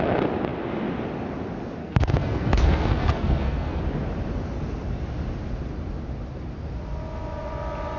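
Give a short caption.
Fireworks shells bursting over the sea.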